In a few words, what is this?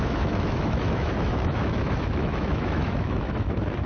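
car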